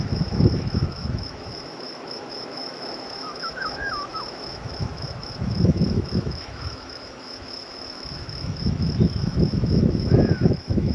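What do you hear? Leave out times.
Insects calling in a steady, high-pitched, finely pulsing chorus, with a few short bird chirps. Irregular low rumbling of wind buffeting the microphone comes and goes.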